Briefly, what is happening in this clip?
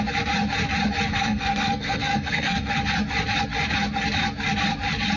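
Samurai hand saw with coarse teeth cutting through a bark-covered log in quick, steady back-and-forth strokes, pausing briefly a few times.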